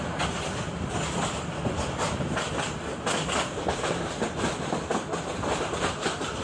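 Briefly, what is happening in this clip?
A train running, heard from aboard a carriage: a steady rumble of wheels on rail with irregular clicks and knocks as the wheels pass over rail joints.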